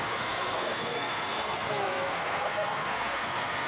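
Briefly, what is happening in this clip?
Volleyball tournament hall: a steady din of many voices and players' calls, with volleyballs being hit and bouncing on the courts. Brief high tones sound a few times.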